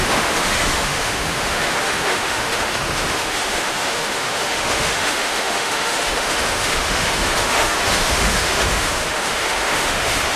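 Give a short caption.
Steady rush of choppy inlet water and surf.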